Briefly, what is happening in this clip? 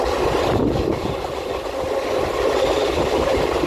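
Passenger express train running, heard from on board.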